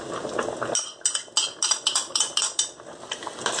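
Metal spoon stirring parsley into a pot of stew, clinking against the stainless steel pot in a quick run of knocks, about five a second, starting about a second in. Before the clinks, the stew simmers softly.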